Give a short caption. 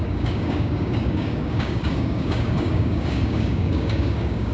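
New York City subway train approaching and running through an elevated station: a steady low rumble.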